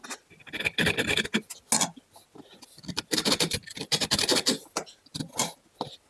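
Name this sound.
hacksaw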